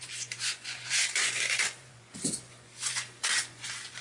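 A paper mail envelope being handled and opened: a series of short rustling, scraping bursts, the loudest about three seconds in.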